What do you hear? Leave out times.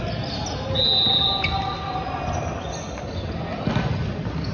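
Indoor volleyball play echoing in a large hall. Several sharp hits and bounces of the ball come at intervals, with short high squeaks of shoes on the wooden court at several points and players' voices in the background.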